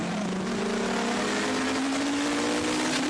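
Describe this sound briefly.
A Legends race car's Yamaha motorcycle engine, heard from inside the car.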